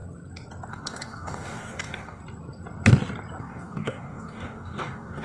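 A single dull thump about three seconds in, with a few light ticks scattered before and after it, over a faint background hiss.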